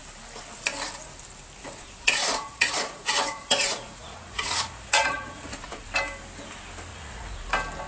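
Metal spatula stirring and scraping around a wok, about a dozen clanks with a brief metallic ring, quickest in the middle, over the steady sizzle of chicken frying in spice paste.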